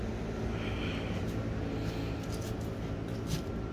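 A steady low mechanical hum, with a soft breath through the nose about a second in and a couple of faint clicks near the end.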